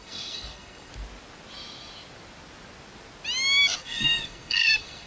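Red-tailed black cockatoos calling: two faint calls in the first half, then a run of loud, arching calls about three and a half seconds in, the loudest a second later.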